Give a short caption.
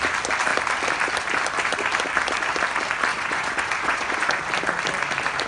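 A roomful of people applauding, with dense clapping that stays steady throughout.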